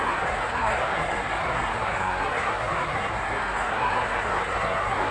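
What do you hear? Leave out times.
Steady outdoor ambience: an even hiss with a faint, high, steady whine above it and no distinct events.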